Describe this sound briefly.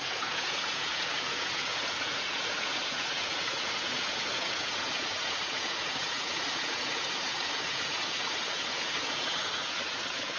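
A small stream cascading over boulders.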